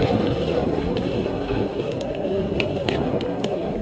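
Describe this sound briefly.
Mountain bike descending a dirt trail, heard from a helmet-mounted camera: a steady rumble of tyres on dirt and rushing air, with frequent clicks and rattles from the bike over bumps.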